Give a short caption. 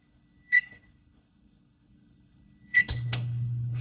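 Convection oven touch-control panel beeping at each key press.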